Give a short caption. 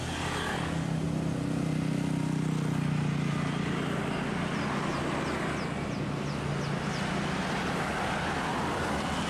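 Steady road traffic passing close by: motorcycles, cars and heavy diesel trucks driving past in a continuous mix of engine sound.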